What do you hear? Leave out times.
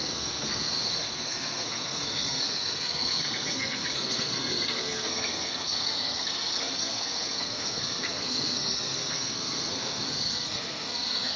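Insects chirping in a steady high-pitched chorus that pulses in short, even repeats, over a constant hiss of moving water.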